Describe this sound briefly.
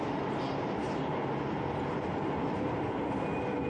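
Hong Kong MTR Island Line M-Train running between stations, heard from inside the car: a steady, loud rumble of wheels and running gear on the track. A faint low hum drifts slowly in pitch.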